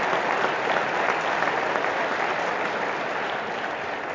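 Audience applauding, a dense steady clapping that slowly dies away toward the end.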